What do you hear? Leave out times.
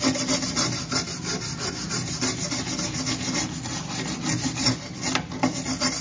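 Hand tool scraping back and forth on a rusty tubular iron chair frame, rubbing off rust.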